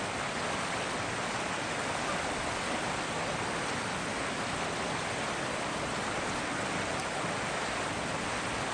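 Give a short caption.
Steady, even rushing noise like running water, with no separate sounds standing out.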